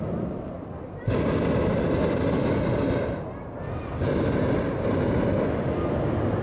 Lithuania, Utena, hot air balloons over city
sounds from Lithuanian XIX hot air balloons championship